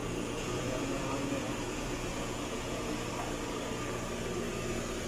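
Electric water pump running with a steady hum, building pressure in the tank toward the new pressure switch's cut-off at about 40 PSI.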